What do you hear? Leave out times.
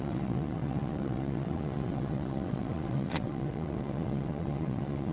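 Steady cabin noise of a jet airliner in flight, heard from inside at a window seat: an even low rush of engines and air streaming past the fuselage.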